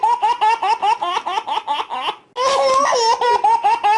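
A baby laughing hard: two long runs of quick, high-pitched giggles, with a short break about two and a half seconds in.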